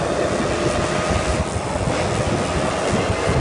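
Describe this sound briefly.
Small motorcycle engines running at riding speed, their pitch slowly rising and falling with the throttle, over a steady rumble of road and wind noise.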